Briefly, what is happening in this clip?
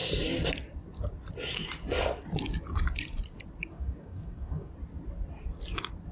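Close-miked eating sounds of pork-bone and aged-kimchi stew (gamjatang): steady chewing and biting of tender meat and soft braised kimchi, with many small mouth clicks. Several longer, louder stretches of mouth noise stand out, about half a dozen over the span.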